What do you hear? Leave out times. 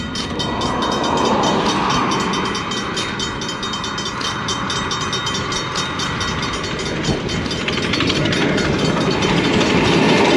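New Zealand Railways Ja-class steam locomotive 1271 and its carriages passing close by on the track.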